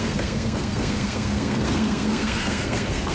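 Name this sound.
freight train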